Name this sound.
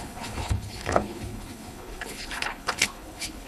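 knocks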